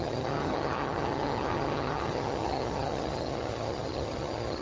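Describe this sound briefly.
Night insects, crickets, chirping steadily in a regular pulse with a thin, high steady tone above, over a low, even noisy drone.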